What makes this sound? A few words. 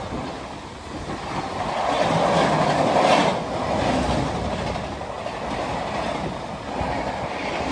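train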